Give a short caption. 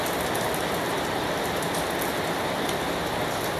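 Steady rain falling: a continuous even hiss with scattered sharp drop ticks.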